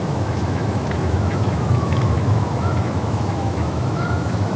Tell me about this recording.
There is an awful lot going on with the waterfowl of the lake this spring; in this recording you can hear ducks quacking and a very territorial swan grunting and hissing (he is waiting for the eggs of himself and his mate to hatch). Keen little gangs of male ducks can also be heard, their quacks are a bit raspier than the female's... and the huffing, gaspy noise is an Egyptian goose who is guarding two goslings and his female mate. Canada geese can be heard honking in the background. There are aeroplanes above, it is very rare to get any recordings in Reading without them, and a little wind because it was quite a windy day... but I'm hopeful you'll enjoy this sonic glimpse of the lake and its residents, who are all very busy making or waiting for babies. There is also a pheasant that honks part way through the recording, and you can hear the tiny little cheep-cheeps of the goslings, and the snipping sound of their parents' chewing the grass by the lake.